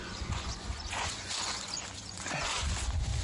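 Handling and rummaging at a bicycle's top-tube frame bag: scattered sharp clicks and knocks with rustling and a low rumble about two and a half seconds in.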